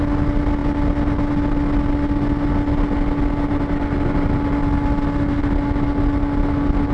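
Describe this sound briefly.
Sportbike engine running at a steady, constant rpm while cruising, its note holding one pitch throughout, with wind rushing over the helmet camera's microphone.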